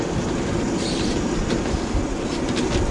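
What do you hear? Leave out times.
Solar-powered electric miniature railway locomotive running along the track with its passenger wagons, a steady running noise with the wheels clicking over the rail joints.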